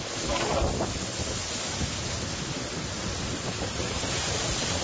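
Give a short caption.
Hurricane-force wind blowing across the microphone, with surf breaking on the shore: a steady rush of noise.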